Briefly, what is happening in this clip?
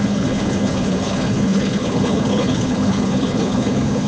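Woodmaster 725 planer cutting a hard Osage orange slab: a loud, dense, steady roar of the cutterhead knives over a steady motor hum.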